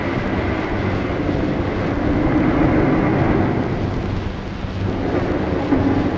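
A dense, rumbling noise drone with a low steady hum, swelling about two seconds in and again near the end.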